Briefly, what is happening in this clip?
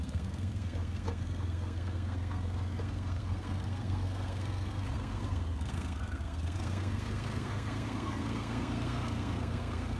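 Quad bike engine running steadily as it rides over a dirt track, its low drone rising and easing a little now and then.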